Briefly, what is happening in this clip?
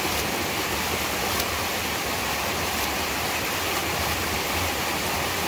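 Creek water rushing and pouring over a boulder in a small cascade: a steady whitewater rush that cuts in suddenly and holds even throughout.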